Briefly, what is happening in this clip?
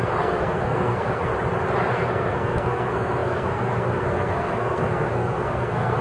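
Heavy diesel machinery, a material handler's engine among it, running steadily as a low hum with a faint constant tone, and a few faint knocks along the way.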